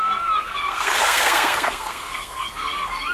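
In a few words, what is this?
bird flock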